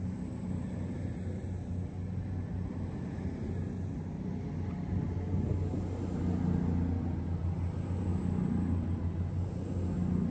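Diesel train engine running with a steady low drone that swells slightly about halfway through, with a faint high whine above it.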